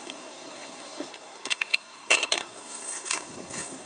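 Metal tongs and utensils clicking and clattering on a camp griddle and table, then a quick rattling shake of seasoning over fries near the end.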